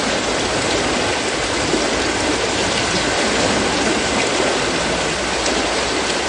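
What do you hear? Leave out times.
Water from the buckets of a wooden water-lifting wheel pours and splashes steadily, a constant rushing with no pauses.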